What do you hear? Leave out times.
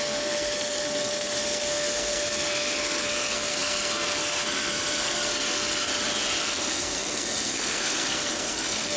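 MIG/MAG welding arc on steel, running with a steady buzzing crackle, over a faint steady tone.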